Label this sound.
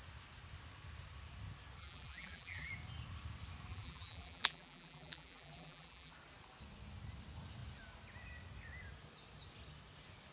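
cricket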